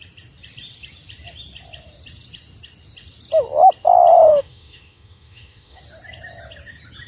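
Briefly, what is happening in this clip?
Spotted dove cooing.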